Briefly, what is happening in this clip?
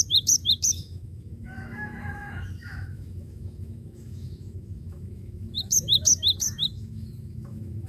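Cinereous tit (gelatik batu) singing.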